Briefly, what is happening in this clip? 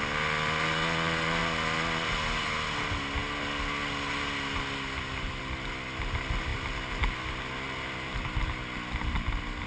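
2001 Yamaha YZ426F's four-stroke single-cylinder engine running under a rider, its revs climbing and falling with the throttle.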